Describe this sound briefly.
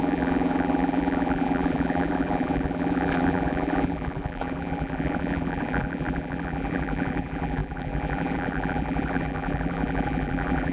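Ducati Multistrada motorcycle engine heard from the rider's position, running at a steady cruise as a continuous drone.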